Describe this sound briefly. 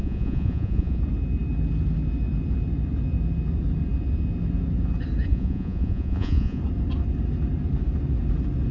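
Airbus A320's CFM56 jet engines running at high thrust for takeoff, heard inside the cabin as a loud, steady rumble with runway noise as the airliner accelerates down the runway.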